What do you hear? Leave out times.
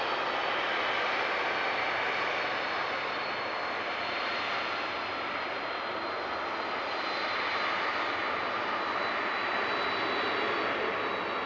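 Boeing 747-400 freighter's four jet engines running at low thrust while it taxis.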